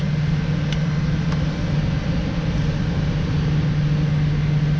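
Steady, loud low drone of heavy machinery, an unchanging hum with a rumble beneath it, with two faint clicks about a second in.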